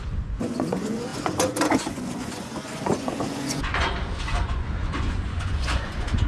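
Climbing on steel tube scaffolding: scattered knocks and clanks of hands and feet on the tubes and boards, with a few short sliding tones in the middle. Wind rumbles on the microphone, dropping away about half a second in and returning near the four-second mark.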